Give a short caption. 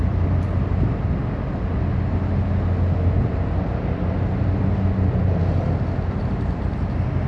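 A large engine's steady low drone with a wind-like rush, unchanging throughout.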